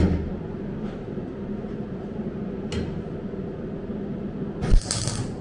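A short MIG tack weld on car body steel: a sharp crack about four and a half seconds in, then half a second of crackling arc, over a steady hum from the welder. A few light handling clicks come earlier.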